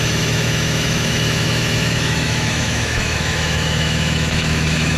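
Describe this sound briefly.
Light single-engine propeller plane heard from inside the cabin: the piston engine and propeller drone steadily in cruise.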